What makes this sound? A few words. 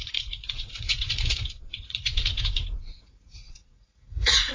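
keyboard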